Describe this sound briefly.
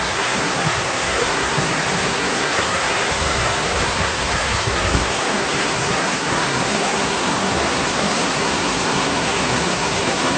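Heavy rain in a storm.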